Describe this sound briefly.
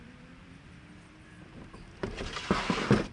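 A plastic fishing kayak and its gear knock, scrape and rattle as the kayak is lifted and loaded into a pickup truck bed. The sound is scattered knocks and clatters.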